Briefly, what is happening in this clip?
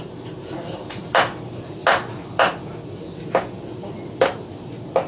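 High-heeled mule sandals clicking and tapping as the feet shift and lift in them on a terrazzo floor: about six sharp taps spaced unevenly.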